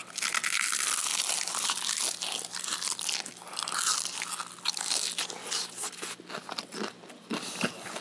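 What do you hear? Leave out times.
Close-up crunching and chewing of crispy fried chicken.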